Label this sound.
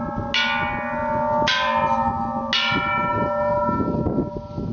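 temple bell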